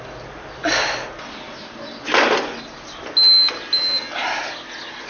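A woman breathing out hard with each decline push-up, about one breath every second, the loudest about two and a half seconds in. Around the middle an interval timer gives two short high beeps.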